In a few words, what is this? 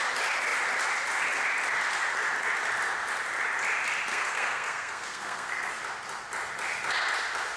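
applause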